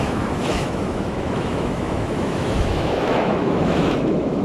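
Breaking surf and foaming wash rushing just below a microphone held close to the water, with wind buffeting the microphone. The wash swells louder about a second in and again near the end.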